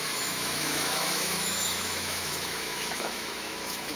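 A motor vehicle's engine passing nearby, swelling to its loudest about a second in and then slowly fading.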